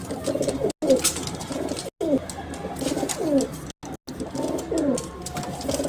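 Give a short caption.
Teddy pigeons cooing over and over, a continuous run of low, wavering coos.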